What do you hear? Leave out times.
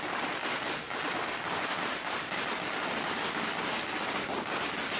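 Strings of firecrackers going off in a rapid, unbroken crackle of loud, closely packed cracks.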